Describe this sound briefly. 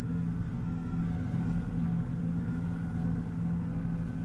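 Tige 22ve wake boat's inboard engine running steadily under load, a constant low drone, held at about 12 mph by its Perfect Pass speed control with 500 pounds of rear ballast.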